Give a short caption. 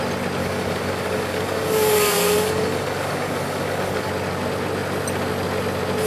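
Skid-steer loader's diesel engine running, its speed stepping up and down a few times.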